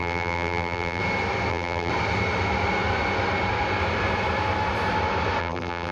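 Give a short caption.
Tupolev Tu-154M's three rear-mounted Soloviev D-30KU-154 turbofans running at taxi power: a steady jet roar with high whining tones.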